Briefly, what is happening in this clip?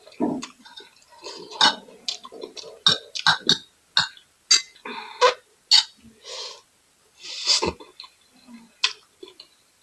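A person slurping noodles and chewing with an open mouth.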